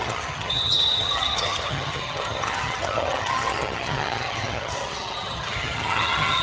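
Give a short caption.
Volleyballs bouncing and thudding on a hard gym floor, with shrill referee whistles blowing now and then and many voices of players and spectators, all echoing in a large indoor sports hall.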